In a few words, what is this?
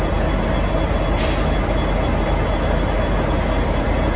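diesel locomotive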